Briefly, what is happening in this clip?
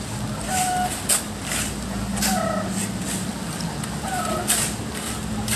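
Hand shovels scraping and digging into a heap of river sand, with several sharp scrapes as loads are thrown into a dump truck's bed. A chicken clucks a few times.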